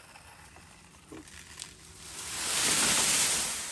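A felled leafy tree toppling, its crown of branches and leaves rushing through the air and crashing down onto the yard: a swelling whoosh that starts about two seconds in, peaks around three seconds and dies away.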